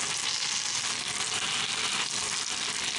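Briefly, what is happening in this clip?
Raw beef steak sizzling in hot melted butter in a non-stick frying pan.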